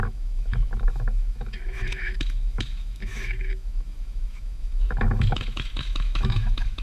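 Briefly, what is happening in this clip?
Rustling movement and low wind rumble on a body-worn camera.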